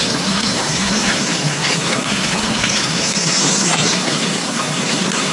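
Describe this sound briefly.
Water lapping quietly against a bass boat's hull, with a few small clicks and taps from the deck.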